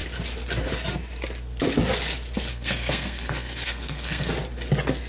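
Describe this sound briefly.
Clear plastic wrapping crinkling and rustling in irregular handfuls, with cardboard box flaps knocking and scraping, as a wax warmer is packed back into its box.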